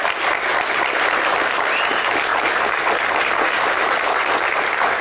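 Audience applauding: many hands clapping in a dense, steady patter that breaks out all at once.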